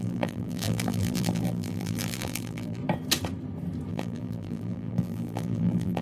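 Thick, wet vegetable batter being scraped out of a stainless-steel mixing bowl with a silicone spatula and dropped onto parchment paper: irregular scrapes, soft squelches and clicks with paper crinkling. The sharpest click comes about three seconds in.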